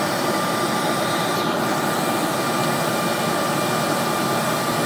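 A boom truck's engine running steadily to power the knuckle-boom crane as the boom and pallet forks move, with a thin steady whine over the running noise.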